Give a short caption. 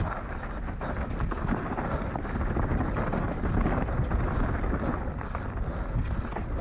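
Enduro mountain bike ridden downhill at race pace over rough ground: constant tyre noise on rock and gravel with the frame, chain and suspension rattling and clattering.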